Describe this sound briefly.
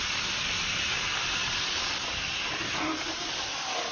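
Angle grinder driving a homemade chainsaw bar and chain at full speed, cutting into a tree trunk's bark and wood. It is a steady high whine that stops abruptly several times.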